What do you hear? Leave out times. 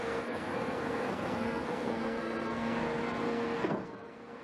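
Demolition excavator's diesel engine and hydraulics running steadily under load, with a steady whine over the engine noise.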